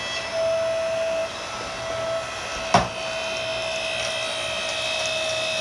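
Yardworks 6.5-ton electric hydraulic log splitter running under load, its motor and pump giving a steady whine as the ram presses a stack of electric motor stators against the wedge. A single sharp crack sounds about halfway through.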